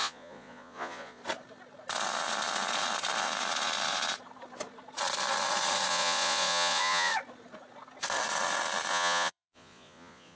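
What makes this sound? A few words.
welder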